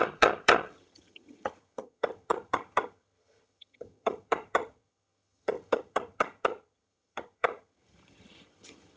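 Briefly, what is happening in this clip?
Mallet striking the handle of a wood chisel in quick bursts of light, rapid blows, several rounds separated by pauses. The chisel is chopping a small notch into the wood just short of a marking-gauge line.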